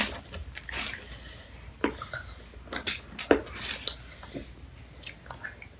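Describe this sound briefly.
A young child chewing candy: faint, irregular small clicks and crunches.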